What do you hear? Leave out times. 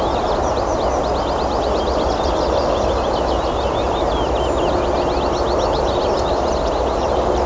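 Songbirds singing, with fast repeated trills and a few descending whistled phrases, over a steady background noise.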